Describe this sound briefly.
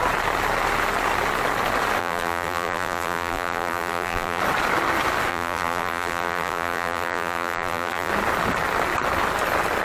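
Heavy monsoon rain falling steadily.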